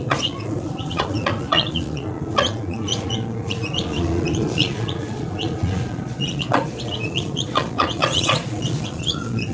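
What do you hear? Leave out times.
Chickens feeding: a hen clucking and chicks peeping, with many short sharp ticks of beaks pecking on concrete.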